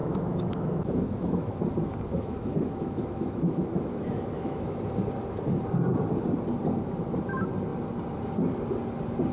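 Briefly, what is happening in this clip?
A slow-moving rake of passenger coaches rolling into a platform, with a steady low rumble and a thin steady squeal, plausibly the wheels on the curve.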